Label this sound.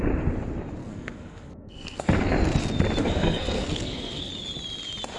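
fireworks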